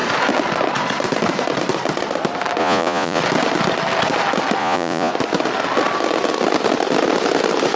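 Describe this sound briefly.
Fireworks display.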